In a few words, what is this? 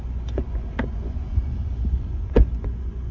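roof latch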